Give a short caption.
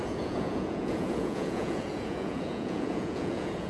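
New York City subway train running through the station.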